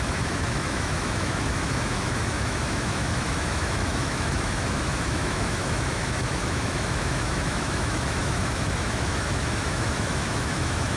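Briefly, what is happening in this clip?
Iguaçu Falls: a massive waterfall, loud and steady, a continuous rush of water pouring over the cliffs into the gorge.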